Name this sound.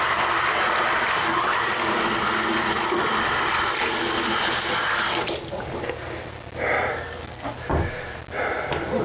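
faucet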